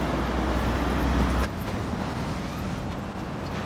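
Street traffic: a motor vehicle's engine rumbles low and steady, then cuts off suddenly under two seconds in, leaving quieter general traffic noise.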